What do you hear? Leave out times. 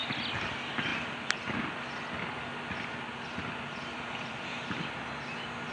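Outdoor ambience.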